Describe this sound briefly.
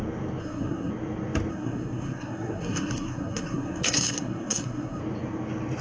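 Scattered small plastic and metal clicks and light knocks from hands working on a laptop motherboard: ribbon-cable connector latches being flipped and flat cables and parts being handled.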